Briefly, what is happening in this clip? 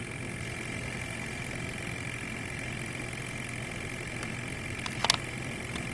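Sampling pump of a Riken Keiki FI-21 gas analyzer switched on and running steadily, a small motor's thin steady whine over a low hum, drawing gas from the anesthetic vaporizer's output for measurement.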